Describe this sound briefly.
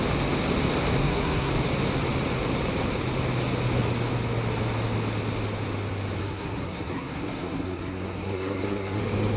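Suzuki GSX-S1000GT's inline-four engine running steadily at cruising revs under a constant rush of wind and road noise.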